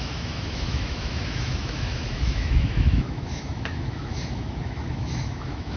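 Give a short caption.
Outdoor ambience with a steady low rumble of wind on the microphone.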